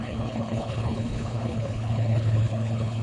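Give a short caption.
Claas Senator 85 combine harvester running while cutting wheat, a steady diesel engine drone with a low hum that grows louder as the machine comes closer.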